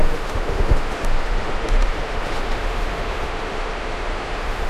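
Steady outdoor hiss with rustling and a few soft thumps in the first second or so, as someone moves and kneels on dry leaf litter.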